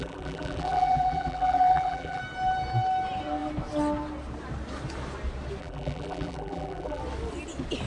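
A train horn sounds one long steady note for about two and a half seconds, followed by a short lower note, heard from inside a crowded train carriage over a low rumble.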